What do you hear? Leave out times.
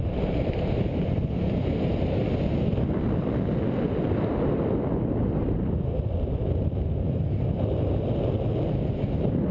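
Wind rushing over the microphone of a skydiver's camera during a descent under an open parachute canopy, heard as a steady low rumble.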